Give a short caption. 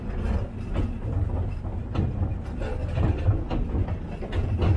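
Narrow-gauge field-railway train running along its track: a steady low engine drone with irregular clatter and clicks from the wheels and wagons over the rails.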